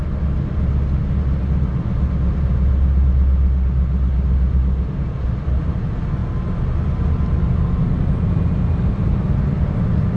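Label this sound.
truck engine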